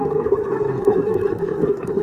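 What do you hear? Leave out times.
Scuba diver breathing through a regulator underwater.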